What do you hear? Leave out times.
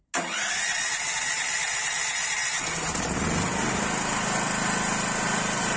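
A few faint clicks.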